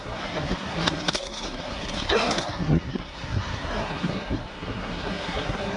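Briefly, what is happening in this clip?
Wind rumbling across the microphone, with small waves washing up onto the beach.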